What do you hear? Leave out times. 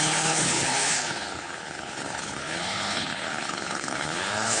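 Two-stroke gas string trimmer running as it cuts tall grass. Its engine pitch rises and falls over and over as it is revved and loaded, with a few brief drops in throttle.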